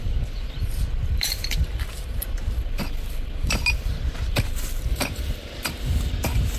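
A series of sharp clinks and taps from hard objects striking, irregularly spaced, the loudest about one and a half seconds in, over a steady low rumble.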